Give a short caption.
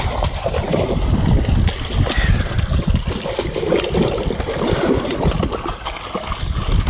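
A hooked queenfish thrashing and splashing at the water's surface as it is fought on a spinning rod, with wind buffeting the microphone.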